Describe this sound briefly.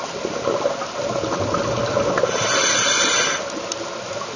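Scuba diver breathing through a regulator underwater, heard through the camera housing: a steady bubbling, water-filled noise.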